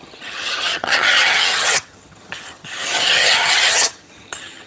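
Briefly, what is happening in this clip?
Hand rasp drawn in long strokes along the belly of an osage orange bow limb, about six strokes with short pauses between, removing wood to tiller the bow.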